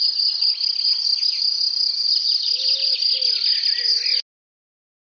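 Crickets chirping steadily in a continuous high pulsing trill, with a few faint bird chirps in the middle. The ambience cuts off abruptly a little over four seconds in, leaving dead silence.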